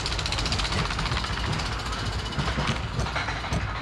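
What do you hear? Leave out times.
Portable steel roller coaster train being hauled up the chain lift hill: a rapid, even clicking of the chain and anti-rollback dogs over a low rumble of the lift drive.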